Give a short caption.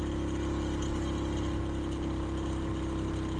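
70cc motorcycle engine running at steady revs, pulling a heavy load uphill.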